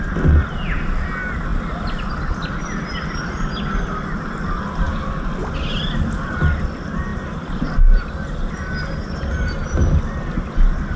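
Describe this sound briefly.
Many birds calling and chirping over a steady outdoor hiss, with a few dull low thumps.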